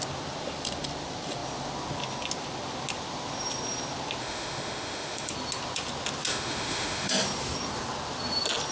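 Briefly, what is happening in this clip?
Scattered light metallic clicks and taps from hand work on a motorcycle during reassembly.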